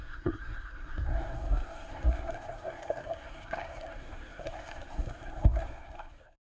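Swimming-pool water heard through a camera at and below the surface: muffled sloshing and gurgling with a low rumble and a couple of dull thumps. It cuts off suddenly near the end.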